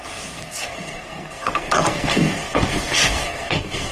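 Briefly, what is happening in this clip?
Hands twisting plastic wire nuts onto the switch wires and working the wires at a plastic electrical box: irregular clicks, scrapes and rustles in short clusters.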